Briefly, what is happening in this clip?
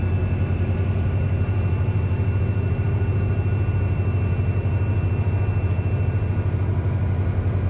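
Cabin noise of a 2010 New Flyer DE60LF articulated hybrid bus under way, with its Cummins ISL diesel. A strong, steady low rumble runs throughout. Several thin, high whining tones drift slowly in pitch, typical of the bus's Allison hybrid drive.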